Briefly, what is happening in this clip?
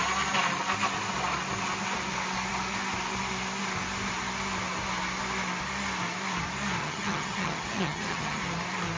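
Philips countertop blender motor running under load, blending strawberries, banana and partly frozen soy milk.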